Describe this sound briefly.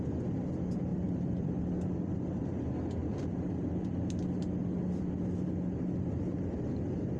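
Jet airliner cabin noise beside the wing: the turbofan engines and rushing air give a steady, even roar with a constant low hum under it, during the descent to land.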